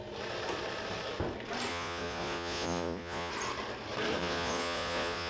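FIRST Tech Challenge robot's motors and mechanisms whirring as it drives and works. Three sharp knocks come through it, the loudest about three and a half seconds in.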